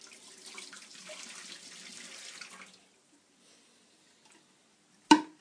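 Water poured from a clear plastic pitcher into a stainless steel sink, splashing for about three seconds and then stopping. About four and a half seconds in, a single sharp knock.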